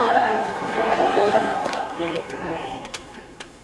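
A theatre audience reacting with many voices at once, chatter and laughter. It is loud at first and fades away over about two seconds.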